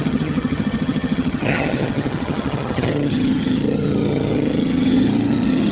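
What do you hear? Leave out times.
Motorcycle engine running while riding on the road.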